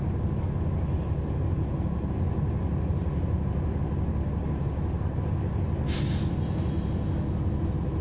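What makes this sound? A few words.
bus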